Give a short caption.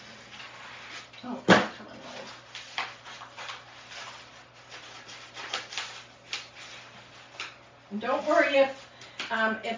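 Brown kraft paper rustling and crinkling as it is rolled up around a wooden dowel, in uneven stretches.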